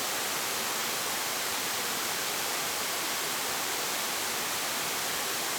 撒固兒瀑布, Xiulin Township - waterfall
waterfall
Zoom H2n MS+XY +Sptial Audio
Hualien City, Hualien County, Taiwan, December 2016